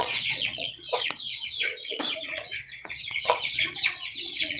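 A brood of chicks peeping constantly, many short high chirps overlapping, with a hen clucking a few times among them.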